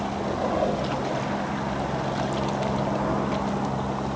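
Steady low hum of the cruise ship Nippon Maru's engines and machinery carried across the water, a constant drone with no change in pitch.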